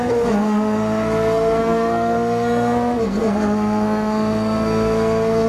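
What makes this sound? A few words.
race car engine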